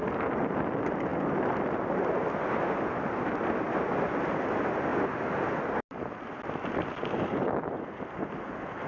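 Wind rushing over the microphone of a camera riding on a mountain bike, mixed with the rumble of the bike's tyres rolling over a gravel road. The sound cuts out for an instant about five and a half seconds in, then carries on somewhat quieter.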